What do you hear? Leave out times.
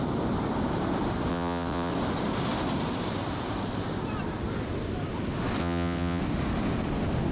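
Surf washing onto the beach in a steady rush, with wind buffeting the microphone.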